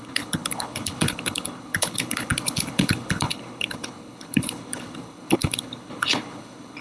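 Typing on a computer keyboard: quick runs of key clicks with a few spaced single presses toward the end, stopping a little before six and a half seconds in.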